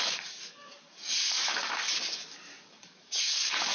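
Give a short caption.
Paper pages of a paperback question book being turned by hand.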